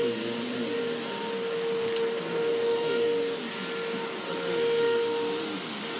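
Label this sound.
carpet cleaner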